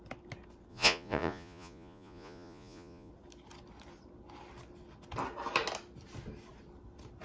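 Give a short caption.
Hands handling the plastic underside of a Lenovo ThinkPad X240 laptop on a wooden table.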